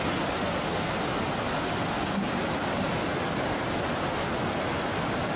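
Water rushing and churning over rocks in a stone channel at the foot of a wooden water wheel: a steady, even rush.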